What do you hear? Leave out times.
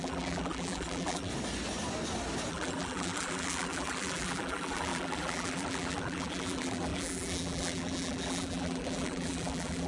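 Freight train of tank cars and covered hoppers rolling past close by: a steady loud rumble of steel wheels on rail, with clickety-clack as the wheels cross rail joints.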